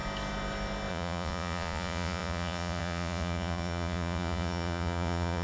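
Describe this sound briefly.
Steady hum of aquarium equipment, with a constant hiss of air bubbles rising in the tank.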